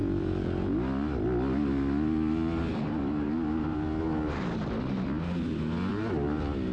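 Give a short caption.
Motocross bike engine heard from the bike itself, revving hard and dropping off over and over as the rider opens and chops the throttle around the track, with a steady low wind rumble underneath.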